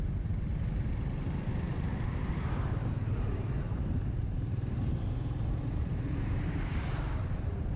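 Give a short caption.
Motorcycle riding along a road: steady low engine and road rumble, with other vehicles swishing past a few times.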